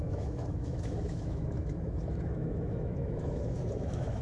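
Steady low rumble of wind buffeting the camera microphone on a small open boat, with a few faint ticks over it.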